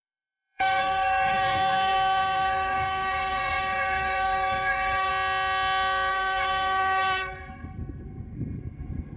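Diesel locomotive's multi-tone air horn sounding one long steady blast. It starts about half a second in and cuts off sharply near the end, leaving faint background rumble.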